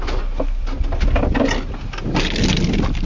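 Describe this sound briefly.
Knocks, bumps and scraping from a mini fridge being handled and carried, over a steady low rumble.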